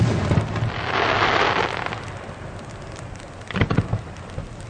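Aerial fireworks: a large shell bursts with a deep boom, followed by about a second of crackling hiss as its stars burn. About three and a half seconds in comes a quick cluster of sharp bangs.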